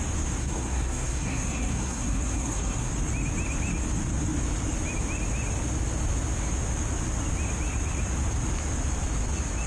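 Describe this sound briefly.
Outdoor pond-side ambience.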